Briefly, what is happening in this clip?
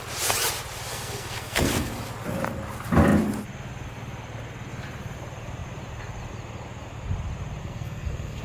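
A steady low hum with a light hiss.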